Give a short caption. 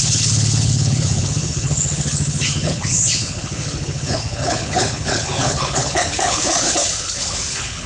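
An engine, most like a motorcycle's, running steadily.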